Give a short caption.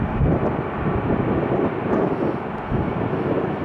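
Jet engines of a Boeing 737 airliner at takeoff power, a steady rushing roar as the plane accelerates down the runway and rotates for lift-off.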